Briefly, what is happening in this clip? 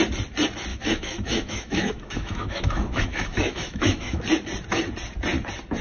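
A four-month-old puppy coughing in repeated short bouts: the cough of a confirmed case of kennel cough, though the uploader notes it can resemble reverse sneezing. Dog claws click and scuffle on a hardwood floor.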